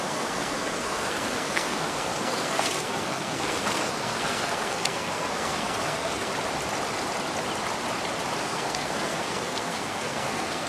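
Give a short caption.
Rushing floodwater: a steady rush of muddy water flowing over a flooded path and paddock.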